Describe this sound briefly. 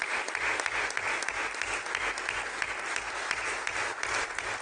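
Legislators applauding in a chamber.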